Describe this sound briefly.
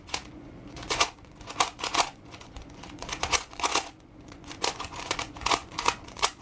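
A 3x3 Rubik's cube being turned fast in a speedsolve.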